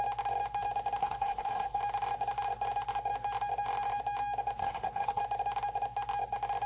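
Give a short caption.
Radioteletype (RTTY) signal played back from a cassette tape: one continuous, steady keyed tone with a fast flicker as the data is sent at 60 words per minute.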